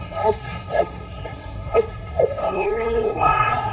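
Toddler crying: a few short whimpering sobs, then a long drawn-out wail from about two and a half seconds in.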